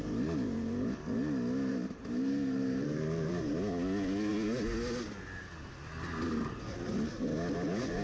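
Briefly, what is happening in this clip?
Yamaha YZ250 two-stroke dirt bike engine, heard close up while ridden, its revs rising and falling over and over as the throttle is opened and closed.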